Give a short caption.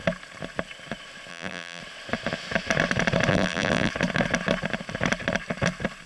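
Mountain bike clattering down a rough gravel trail.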